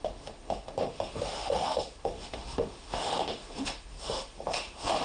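Irregular light taps, knocks and creaky scrapes of a toddler's hands on a wicker chest.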